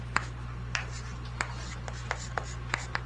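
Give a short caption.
Chalk writing on a blackboard.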